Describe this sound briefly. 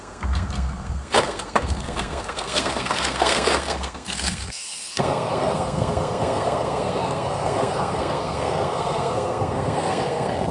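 Dry twigs cracking and snapping as they are broken and packed into a stainless-steel fire pit, in a quick run of sharp cracks.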